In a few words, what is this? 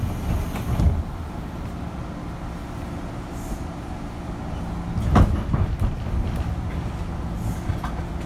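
electric train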